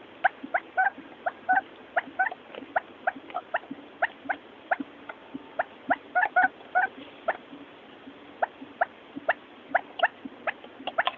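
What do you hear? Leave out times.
Quail lure recording of male and female quail calling.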